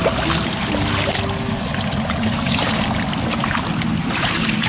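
Water sloshing and leaves rustling as a person wades and gropes with his hands through shallow water thick with leafy plants, with many short splashes and snaps.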